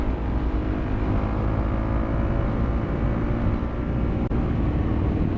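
Motorcycle engine running steadily at cruising speed, with wind buffeting on the microphone.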